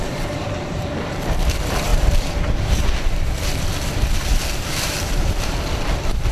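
Wind buffeting the microphone: a loud, low rumble that jumps up about one and a half seconds in and keeps on.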